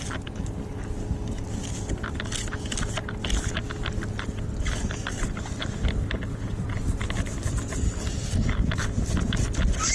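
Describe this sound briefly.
Fillet knife cutting and scraping through a blackfish on a fish-cleaning board: irregular short scrapes and clicks. A steady low engine hum runs underneath.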